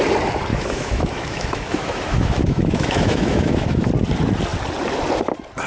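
Wind buffeting the microphone, with river water washing against the rocky shore and scattered knocks of stones shifting underfoot; one sharper knock comes near the end.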